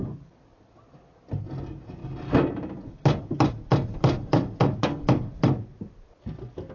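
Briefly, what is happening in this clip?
Hand woodworking on boards: several bouts of quick, rhythmic back-and-forth strokes on wood.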